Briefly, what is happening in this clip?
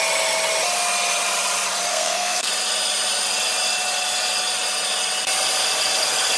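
A few sharp clicks and taps.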